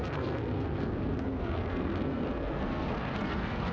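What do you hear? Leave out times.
Military jet aircraft flying over.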